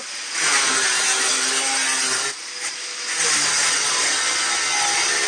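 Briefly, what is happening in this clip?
Angle grinder with a thin cutting disc cutting sheet steel along a marked curved line, scoring it rather than cutting through so the piece can be snapped off.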